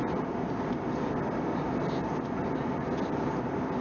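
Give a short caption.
Steady cabin noise of an Airbus A320-214 at cruise altitude: an even rush of air past the fuselage blended with the hum of its CFM56 turbofan engines, unchanging throughout.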